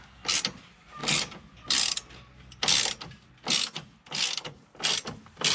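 Hand ratchet wrench worked in repeated strokes, its pawl clicking in a short burst on each swing, about eight strokes evenly spaced, one roughly every three-quarters of a second.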